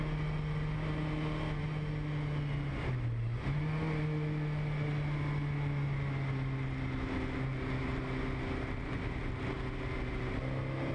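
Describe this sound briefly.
Porsche 924 race car's four-cylinder engine heard from inside the cabin.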